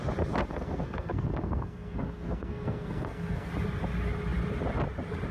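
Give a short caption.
Wind buffeting the microphone on the open deck of a moving ferry, with frequent crackling gusts over the steady low hum of the boat's engines.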